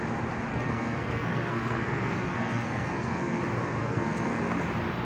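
Steady road-traffic noise with a constant low hum under it.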